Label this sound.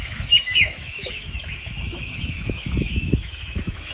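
bird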